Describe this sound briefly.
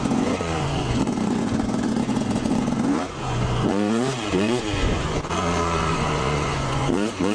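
2016 KTM 250SX two-stroke single-cylinder engine being ridden hard off-road, revving up and dropping back over and over as the throttle is opened and shut.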